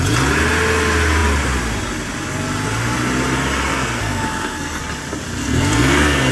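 A car engine revving up and holding high, dropping back, then revving up and holding again about five and a half seconds in.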